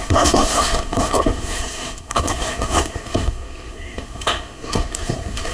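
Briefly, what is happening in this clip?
Irregular footsteps, knocks and thumps with rustling from the camera being carried close, as someone climbs the stairs.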